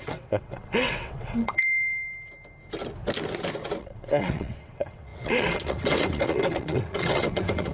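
Paper mail rustling and a metal door mail slot flap clattering as flyers are pushed through it and tugged from the inside. A clear ringing ding lasts about a second, around two seconds in.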